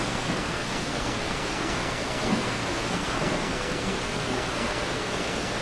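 Steady rushing background noise, even and unchanging throughout.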